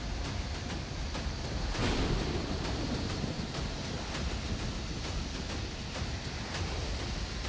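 Flooded mountain river in spate, muddy water rushing over boulders: a loud, steady rush of water with a heavy low rumble.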